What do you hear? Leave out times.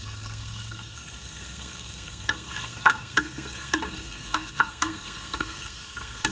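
Curry leaves frying in hot oil in an aluminium pressure cooker, a steady sizzle, while a metal spoon clinks against the pot about a dozen times as the leaves are stirred.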